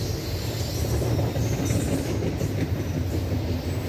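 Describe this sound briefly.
Norfolk Southern double-stack intermodal freight train rolling past: a steady rumble of steel wheels on the rails, with short, irregular high-pitched wheel squeals over it.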